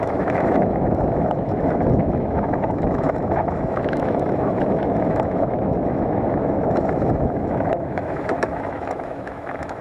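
Mountain bike descending fast on a dry, stony dirt trail: a steady rush of tyre and wind noise, with frequent sharp clicks and rattles as the bike goes over stones.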